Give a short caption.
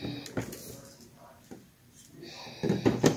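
Plastic Lego bricks clicking and knocking as sections of a Lego model are lifted off and set back by hand, in irregular sharp clicks with quieter gaps between.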